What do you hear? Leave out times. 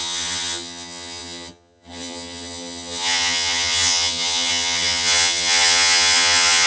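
Benchtop bandsaw running and cutting through a wooden board, a steady whir with a rasping cut.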